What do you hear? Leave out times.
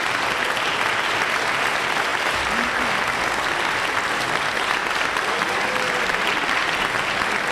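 Audience applauding steadily, with a few faint voices in the crowd.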